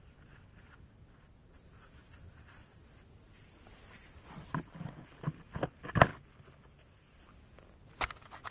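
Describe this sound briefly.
Hand auger turning in soil.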